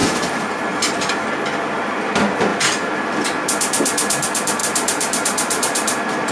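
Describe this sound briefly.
Toshiba microwave oven range running in oven mode.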